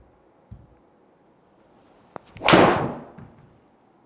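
A driver striking a golf ball off a tee: one sharp, loud crack about two-thirds in, ringing briefly in the small indoor hitting bay. The strike is slightly off the heel, a tiny bit heely.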